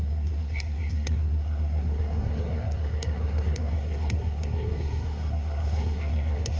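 Steady low drone of a tuna purse seiner's engine and deck machinery while the catch is being brailed aboard. Scattered sharp clicks and knocks run through it, and a faint wavering whine joins about two seconds in.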